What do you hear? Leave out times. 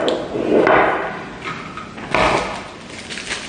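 A glass bottle and other items being handled and set down on a kitchen countertop: a few sharp knocks and clinks.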